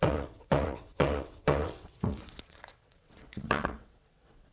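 Heavy thuds of a 2x4 screed board being struck to pack it down into damp sand-mix mortar, six blows about two a second, then a few lighter knocks, the last about three and a half seconds in.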